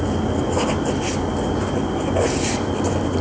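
Pen writing on paper: faint scratching strokes of handwriting, which pick up about half a second in, over a low steady hum.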